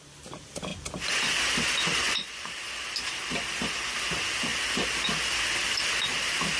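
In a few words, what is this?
mortar and pestle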